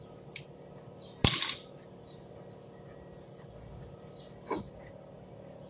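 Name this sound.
ratchet wrench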